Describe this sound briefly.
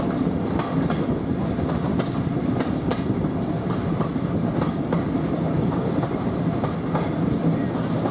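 Passenger carriage of a steam-hauled heritage train running along the line: a steady rumble with wheels clicking over the rail joints, heard at an open carriage window.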